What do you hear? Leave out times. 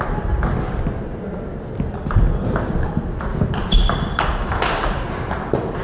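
Table tennis ball clicking off rackets and table in a short rally: a few sparse clicks first.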